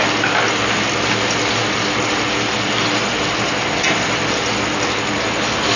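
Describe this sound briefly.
Uncooked rice poured from a bowl into a pot of hot oil and masala, over a faint steady sizzle.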